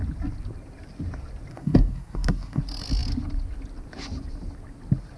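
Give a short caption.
Water washing along a Laser dinghy's hull under sail in light wind, with wind rumbling on the microphone. A few brief splashes and two sharp knocks from the boat.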